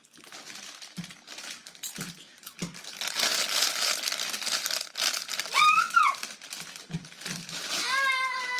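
Plastic potato chip bags crinkling as they are handled and pulled open by hand. A voice gives a short rising-and-falling call about five and a half seconds in and holds a note near the end.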